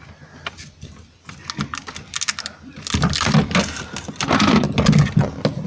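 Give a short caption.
Handling noise: irregular small clicks and taps.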